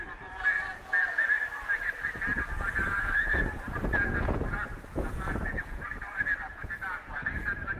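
A large pack of racing bicycles passing close by at speed: a rush of tyres and air that swells in the middle as the bunch goes past, with a constant chatter of short, high squeals over it.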